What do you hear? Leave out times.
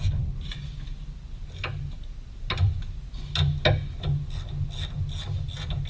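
Ratchet wrench with an E18 Torx socket tightening the brake caliper bolts.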